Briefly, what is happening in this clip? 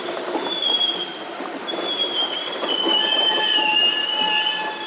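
Freight cars rolling slowly past, their steel wheels squealing against the rail in high, wavering tones, with occasional clunks.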